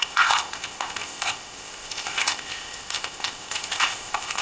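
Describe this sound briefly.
Scattered clicks and taps of a small plastic power-adapter case and its wires being handled and fitted together.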